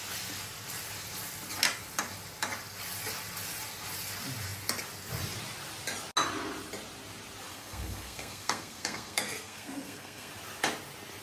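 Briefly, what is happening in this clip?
Onions and tomatoes sizzling steadily in oil in a black two-handled kadai. A metal ladle stirs them, scraping and clinking against the pan with a dozen or so sharp knocks.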